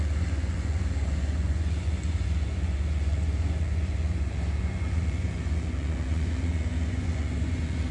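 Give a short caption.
Western Star vacuum truck's Weichai diesel engine running steadily, a constant low drone that holds at the same level throughout, as it powers the vacuum excavation.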